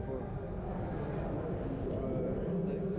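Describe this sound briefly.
Voices talking in a large hall, off and on throughout, over a steady low hum.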